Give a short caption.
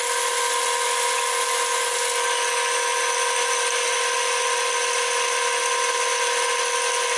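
Boneless chicken breasts frying in oil in a nonstick pan: a steady sizzle under a steady whining tone.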